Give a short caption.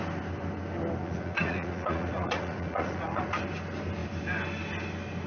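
A utensil clinking against a stainless steel bowl while steamed vegetables are scooped out.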